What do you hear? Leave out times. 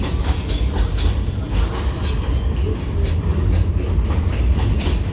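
New York City subway train rolling along an elevated track. It gives a steady low rumble, with wheels clacking irregularly over rail joints and brief wheel squeals.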